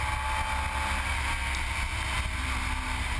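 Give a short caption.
Yamaha R6 sport bike's inline-four engine running at speed.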